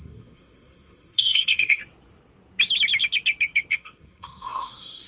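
Eagle calling: two bursts of rapid, high piping notes that fall in pitch, then a harsher screech about four and a half seconds in.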